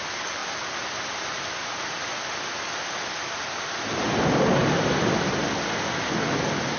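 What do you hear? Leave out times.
Heavy rain pouring steadily in a thunderstorm.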